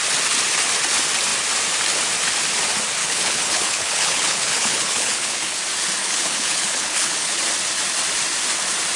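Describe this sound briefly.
Small mountain waterfall splashing steadily.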